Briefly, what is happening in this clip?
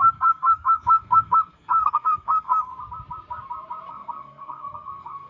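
Zebra dove (perkutut) cooing.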